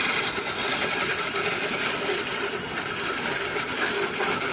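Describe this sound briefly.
Bandsaw running and cutting a curve through a thick hardwood slab: a steady motor hum under the hiss of the blade in the wood.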